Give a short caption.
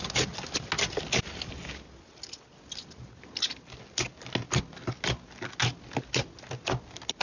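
A flat hand scraping and sweeping glitter and colour drops across a plastic tray, a few loud rough scrapes.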